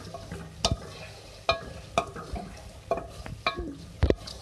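Wooden spatula stirring beef, tomatoes and whole spices frying in oil in a metal pot: repeated scrapes and knocks against the pot, about two a second, the loudest near the end, over a low sizzle.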